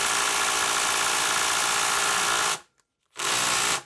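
Cordless impact driver hammering on the Allen bolt that holds a motorcycle fork's damper rod in the bottom of the fork leg, working the stubborn bolt loose. One long run of about three seconds, a short pause, then a second short burst.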